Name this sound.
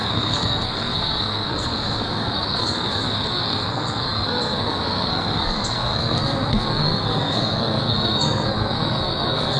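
cricket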